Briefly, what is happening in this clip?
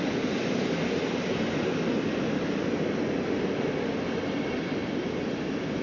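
Intercity passenger train pulling out past the platform.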